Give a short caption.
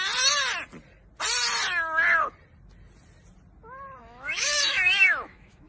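Kitten meowing: three long, loud meows that waver in pitch.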